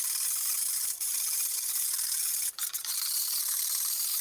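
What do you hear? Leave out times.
A small stiff brush scrubbing the black residue that electrolysis has left on a rusty steel knife blade and scabbard in a shallow metal tray of water, with rapid back-and-forth strokes.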